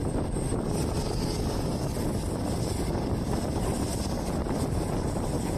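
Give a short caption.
A non-air-conditioned green passenger coach running at speed, heard through its open window: a loud, steady rush of wind and wheel-on-rail noise.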